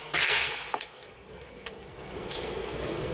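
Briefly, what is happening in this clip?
Suppressed CZ Scorpion EVO pistol firing single shots: five sharp reports at uneven intervals.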